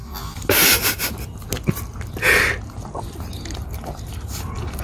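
Two small dogs licking peanut butter off a spoon, with wet smacking and mouth noises, and two short louder bursts about a second in and about two and a half seconds in.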